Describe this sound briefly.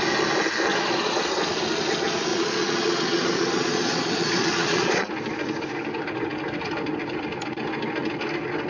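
Small electric drive motors and plastic tracks of a homemade tracked robot running, a steady grinding rattle.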